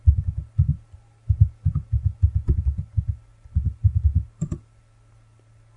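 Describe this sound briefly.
Typing on a computer keyboard: dull, low keystroke thuds in quick irregular runs as a short terminal command is entered, ending with a sharper final stroke.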